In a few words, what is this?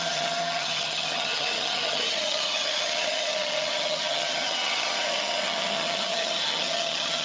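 angle grinder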